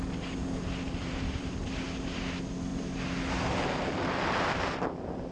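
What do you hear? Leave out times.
Sea-Doo personal watercraft engine running steadily at cruising speed, a constant drone.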